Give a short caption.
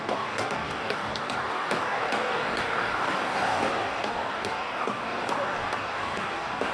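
Steady rush of a line of cars on a mountain highway heard from a distance.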